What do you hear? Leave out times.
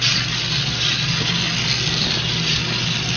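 Small three-wheeled autonomous spinning robot running on a tabletop.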